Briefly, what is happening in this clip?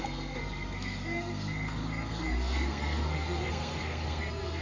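Outdoor street ambience.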